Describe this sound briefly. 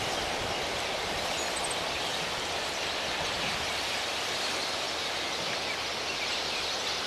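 Steady outdoor seaside ambience: an even hiss of gentle surf and breeze.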